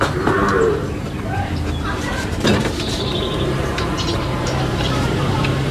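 Eating sounds from raw cucumber being bitten and chewed: scattered crisp crunches, with one sharp, loudest click about halfway through. A low, steady drone runs under them in the second half.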